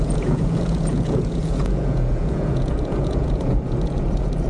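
Toyota off-road competition 4x4's engine running at a steady pitch, heard from inside the cabin while driving, with occasional clicks and knocks from the vehicle over the rough track.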